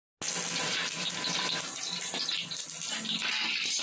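Whole crabs sizzling and crackling in hot oil in a wok, half-frying in their shells. The sizzle starts just after a brief silent gap at the very start.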